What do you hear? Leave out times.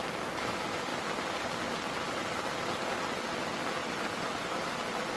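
Steady rain falling, an even hiss of drops without a break.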